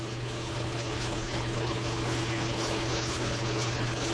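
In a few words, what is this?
machine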